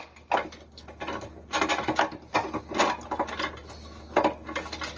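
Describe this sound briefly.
Nut driver loosening the nuts that hold a fluorescent fixture's ballast: irregular metallic clicks, scrapes and rattles against the sheet-metal fixture housing.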